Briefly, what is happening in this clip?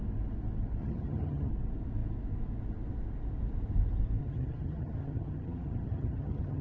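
A Mercedes-Benz car driving along a street.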